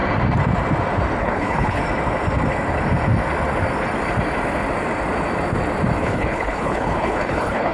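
BR Class 37 diesel locomotive's English Electric V12 engine running as it hauls a short train slowly along the approach tracks, heard as a steady rumble with irregular low thumps.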